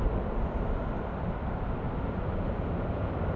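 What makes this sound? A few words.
jet engine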